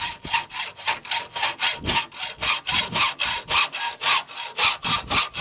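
Hacksaw cutting a copper pipe, in rapid, even back-and-forth strokes about five a second, which stop abruptly near the end.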